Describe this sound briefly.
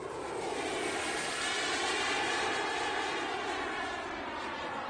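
Radio-controlled Roocky model plane making two fast passes.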